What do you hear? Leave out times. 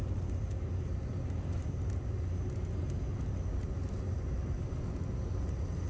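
Jet airliner cabin noise while rolling on the ground: a steady low rumble from the engines and wheels.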